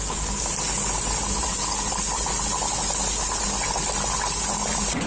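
Thekua dough frying in a pan of hot oil: a steady sizzle with many small pops and crackles, which cuts off suddenly near the end.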